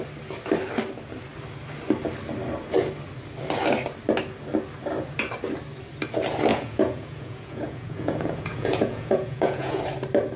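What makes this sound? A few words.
spoon stirring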